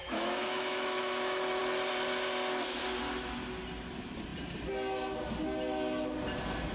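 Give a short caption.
A train's multi-note chime signal sounds in several blasts: a faint one.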